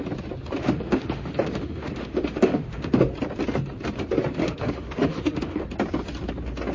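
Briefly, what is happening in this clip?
Rain falling on a parked Mercedes, heard from inside the cabin: a dense, irregular run of small taps from drops striking the car's body and glass.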